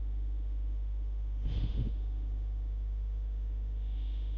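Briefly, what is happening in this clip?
Steady low electrical hum in the recording.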